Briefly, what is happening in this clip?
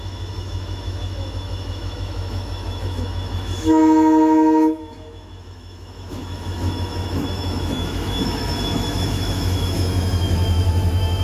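Indian Railways diesel locomotive approaching and passing with its engine rumbling.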